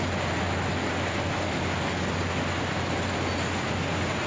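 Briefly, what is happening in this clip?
Walnut huller machinery running: conveyors carrying walnuts and their electric motors make a steady, loud, even noise with a low hum beneath it.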